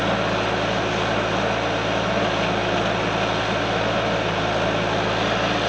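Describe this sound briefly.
Kubota mini excavator's diesel engine running steadily at working speed, with a few short knocks from the machine at work.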